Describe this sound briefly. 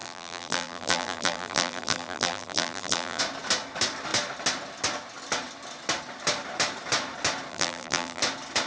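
Mechanical spring-type power hammer forging red-hot steel.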